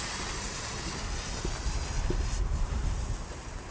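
The sparking fuse of a handmade Spanish El Gato firecracker burning with a steady hiss, with a low rumble underneath.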